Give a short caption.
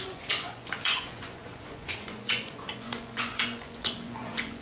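A person chewing a mouthful of fresh strawberry close to the microphone.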